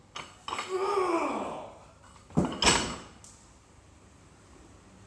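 A man's drawn-out shout that rises and then falls in pitch. About a second later come two heavy thuds a quarter second apart with a brief clanging ring: a loaded barbell's plates landing on lifting blocks.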